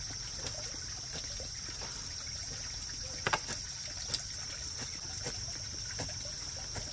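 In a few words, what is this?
hoe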